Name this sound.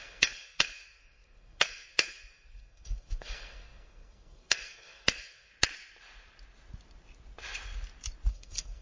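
pistol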